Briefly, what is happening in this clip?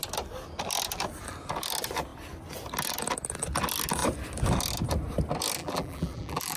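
Hand ratchet driving an H6 hex bit to tighten a bolt, clicking in short irregular runs as the handle swings back and forth.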